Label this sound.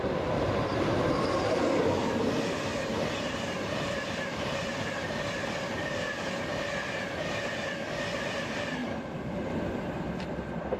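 train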